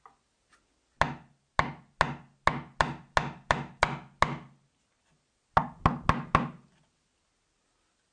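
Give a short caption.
Fine-bladed fret saw sawing out dovetail waste in hardwood with fast, even strokes, in two runs.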